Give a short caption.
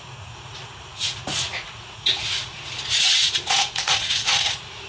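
Pink rock salt grinder being twisted by hand, crunching the salt crystals in several short spells.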